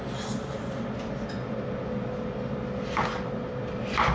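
Kitchen knife chopping a raw potato into cubes on a wooden cutting board: two sharp knife strikes on the board about a second apart, after the first few seconds, over a faint steady hum.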